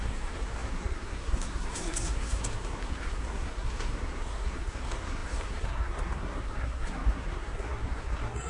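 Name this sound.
stream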